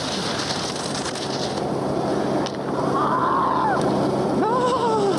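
Steady wind-and-snow hiss of a downhill ski racer at speed. From about three seconds in it is joined by long, drawn-out shouts that rise and fall in pitch.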